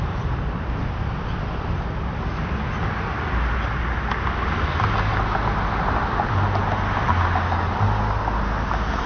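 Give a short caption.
Wind buffeting a GoPro HERO9 Black's microphone while riding a bicycle through city streets, a steady rumble mixed with road and traffic noise.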